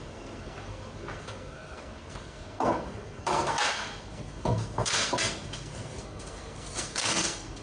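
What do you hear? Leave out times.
Wooden easel being set up: a series of sharp wooden knocks and clatters.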